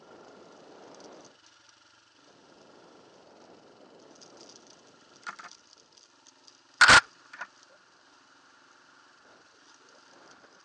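Off-road motorbike running at low revs over rough ground, the engine faint and uneven. About six and a half seconds in comes one loud, sharp knock, with smaller knocks just before and after it.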